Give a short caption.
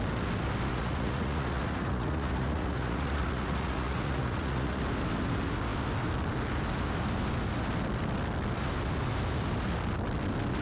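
Beechcraft Bonanza B35's six-cylinder engine and propeller running steadily, a constant drone, as the plane turns onto final approach and descends toward the runway.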